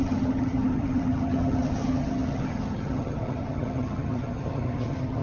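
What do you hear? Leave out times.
Gyeonggang Line electric commuter train running, heard from inside the passenger car.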